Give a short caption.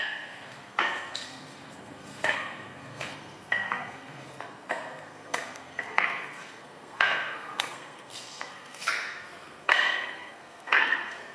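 Spiked shoes stepping across a wet epoxy floor coating.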